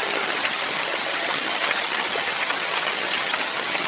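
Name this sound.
rain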